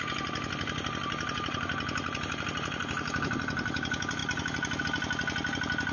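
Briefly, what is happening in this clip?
Single-cylinder diesel engine of a walk-behind two-wheel tractor, running steadily under load as it drags a levelling board through paddy mud. It grows louder as it comes closer.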